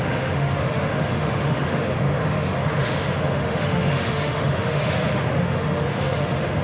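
Steady low drone of engine noise, even and unbroken.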